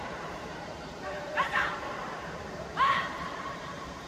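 Short, high-pitched yelping cries, a pair about one and a half seconds in and a louder one about three seconds in, over a steady murmur of background noise.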